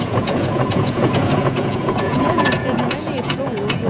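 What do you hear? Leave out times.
Four-inch-scale Foster steam traction engine running as it drives slowly past, with a quick, even beat of clattering motion.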